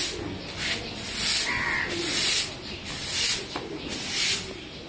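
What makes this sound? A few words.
broom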